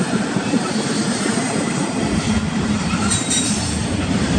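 Double-stack intermodal container well cars rolling past with a steady rumble of steel wheels on the rails, and a brief high wheel squeal about three seconds in.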